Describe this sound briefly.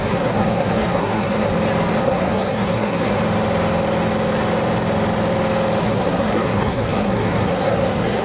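Motorboat engine running steadily at an even speed, a constant drone over the rush of water and wind.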